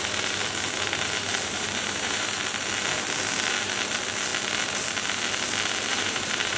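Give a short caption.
Steel arc welding: the arc of a boom-mounted welding torch burns steadily along a butt weld on large-diameter steel tube, giving an even, continuous sizzle.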